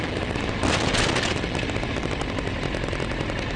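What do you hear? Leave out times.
Motorcycle engine running on the move under heavy wind noise on the microphone.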